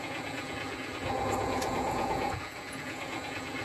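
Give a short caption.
Metal shaper cutting bar stock: the ram strokes back and forth.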